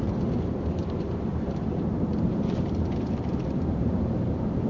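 Steady low rumble of a car's tyres and engine, heard inside the cabin of a car driving along a highway.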